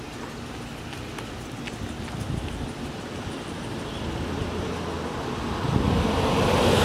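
A car approaching along the street, its engine and tyre noise growing steadily louder over the last few seconds.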